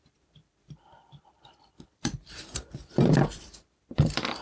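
Small metal watchmaker's tools clicking and scraping against a wristwatch movement during disassembly. A few sharp clicks start about two seconds in, with the loudest handling noise about a second later and another cluster of clicks and scrapes near the end.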